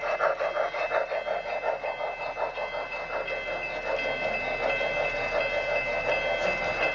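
O-scale three-rail model train of an N&W J-class steam locomotive and passenger coaches running past, with rhythmic chuffing from the locomotive's sound system and wheels rolling on the track. A bell dings steadily, about three times a second, through the second half.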